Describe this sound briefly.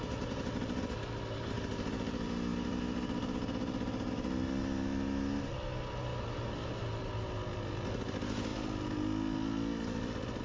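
Dirt bike engine under way, its pitch repeatedly climbing and dropping back as the throttle is opened and rolled off.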